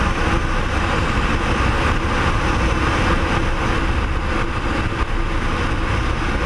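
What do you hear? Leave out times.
BMW R1200R's boxer flat-twin engine running steadily at cruising speed, mixed with wind and road noise, with no change in pace.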